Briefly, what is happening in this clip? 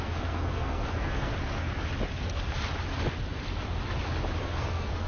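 Wind buffeting the microphone on a moving boat, with water washing against the hull over a steady low rumble.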